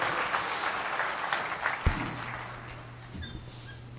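Audience applause fading away over the first two seconds. A single low thump about two seconds in is followed by a steady low hum.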